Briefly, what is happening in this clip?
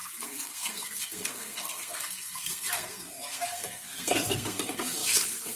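Kitchen tap running into the sink while dishes are washed by hand, with scattered short knocks and clinks.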